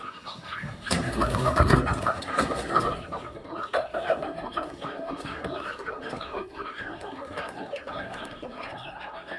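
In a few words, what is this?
chicken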